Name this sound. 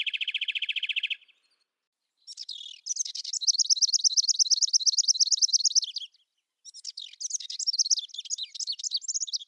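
songbird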